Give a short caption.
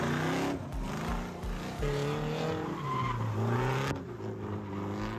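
Drift cars' engines revving up and down repeatedly, with tires squealing as the cars slide.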